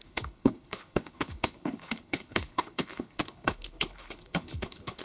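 Hands working open a taped cardboard shipping box: a quick, irregular run of sharp clicks and crackles from the packing tape and cardboard flaps.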